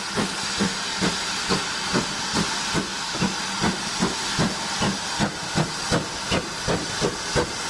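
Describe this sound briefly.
GWR 4575-class small prairie tank engine 5541 working a train.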